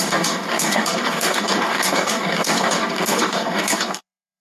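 Rhythmic mechanical clatter: a steady rattling noise with sharp clicks about three a second, cutting off suddenly about four seconds in.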